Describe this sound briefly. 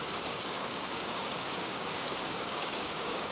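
Steady rain falling and pattering on hard surfaces: an even, unbroken hiss flecked with the fine ticks of individual drops.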